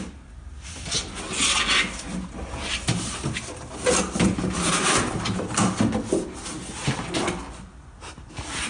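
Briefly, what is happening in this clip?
Corrugated cardboard carton being handled and opened: irregular scraping and sliding of cardboard against cardboard as flaps are folded, with a few sharp knocks.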